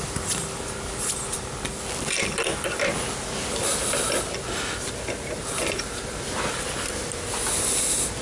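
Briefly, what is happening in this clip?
Hand tapping at a metal lathe: a half-inch bottoming tap in a tap wrench being handled after reaching the bottom of the hole, giving scattered faint metallic clicks and clinks.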